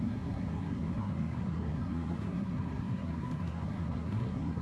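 Cab noise of a John Deere 9420 four-wheel-drive tractor pulling an air seeder through the field: its six-cylinder diesel engine runs with a steady drone and an even hum.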